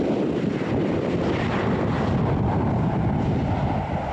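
Jet airliner passing close by: a loud, steady rush of engine noise with wind buffeting the microphone.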